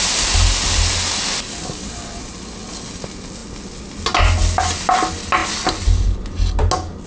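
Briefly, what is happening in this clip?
Bell pepper strips sizzling in hot oil in a stainless steel frying pan, stirred with a wooden spatula, with an occasional knock.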